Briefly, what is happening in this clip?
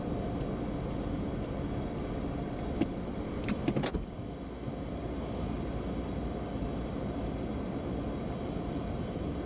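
Steady hum of a stopped car heard from inside the cabin.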